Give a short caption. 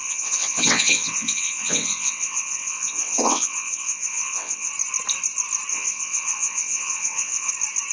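Steady chorus of night insects, a fast pulsing high trill, with a few scattered knocks and bumps.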